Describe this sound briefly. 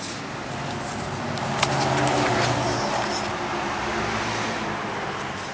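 A road vehicle passing.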